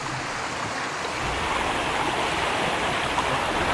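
Small creek water running: a steady rushing and babbling of flowing water that gets a little louder about one and a half seconds in.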